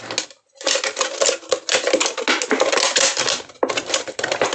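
Thin plastic drink bottle, cut into strips, crackling and crinkling as it is handled and flexed: rapid, irregular sharp clicks with a short pause about half a second in.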